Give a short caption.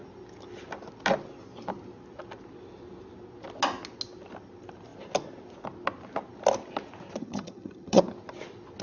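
Scattered light clicks, taps and small rattles of hands handling the clear plastic float bowl vent hose and nearby fittings inside a portable generator's frame.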